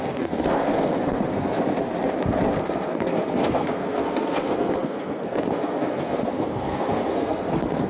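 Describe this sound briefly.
Hurricane-force wind and driving rain.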